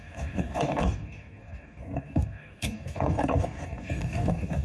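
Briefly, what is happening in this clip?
Irregular clicks, knocks and rattles of hydraulic hose quick-couplers being handled and pushed onto a tractor's front-loader connections, with metal collars and fittings being worked by hand.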